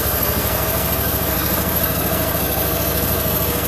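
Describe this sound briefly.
Allis-Chalmers 712H garden tractor engine running steadily just after start-up, turning the hydrostatic transmission over to get fresh oil moving and bleed the hydraulic system.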